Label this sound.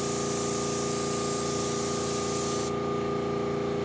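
spray gun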